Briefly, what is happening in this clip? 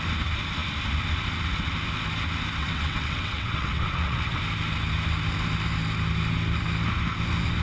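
Heavy wind rushing over a helmet-mounted camera while riding at road speed on a BMW R80RT.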